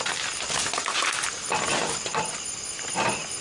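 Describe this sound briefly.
Light clinks, taps and rustling as food packets and a plastic bag are handled on a metal camp table, in two clusters. A faint high chirp repeats evenly in the background.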